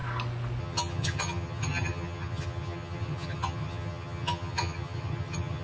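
Long metal spoon clinking against a ceramic bowl while scooping cereal and milk: several short, light clinks a second or so apart, over a steady low hum.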